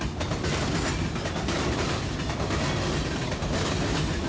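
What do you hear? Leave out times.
A Norfolk Southern freight train approaching with its horn sounding.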